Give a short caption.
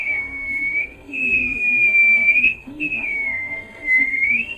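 A person whistling. It begins with a few short notes that flick upward.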